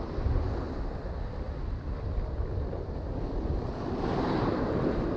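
Ocean surf breaking and washing up the sand close by, as a steady rush of water that swells as a wave breaks about four seconds in.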